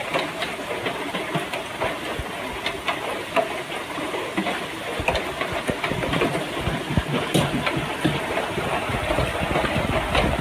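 Rain falling steadily, with irregular drips ticking throughout and one sharper tick about seven and a half seconds in.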